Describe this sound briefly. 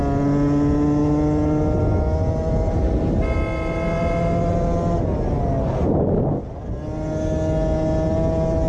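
Suzuki dirt bike engine accelerating hard through the gears.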